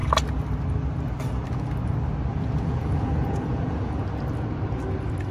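A wooden spoon stirring thickened stew in a cast iron camp oven, with a few faint scrapes and clicks, the clearest about half a second in, over a steady low rumble.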